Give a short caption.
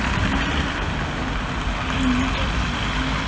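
Steady city street traffic noise, with the hiss of tyres on a wet, slushy road.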